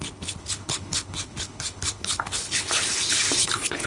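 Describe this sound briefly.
Fast ASMR hand sounds made close to the microphone.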